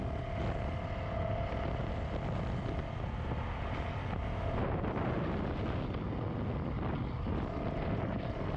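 450cc four-stroke dirt bike engine running steadily while riding, heard from a helmet-mounted camera with wind noise on the microphone.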